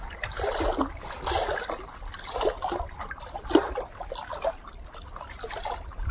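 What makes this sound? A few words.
water splashing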